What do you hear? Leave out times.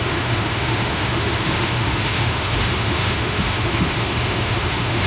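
Sliced hotdogs and ham sizzling steadily in a frying pan over high heat, with soft stirring from a silicone spatula.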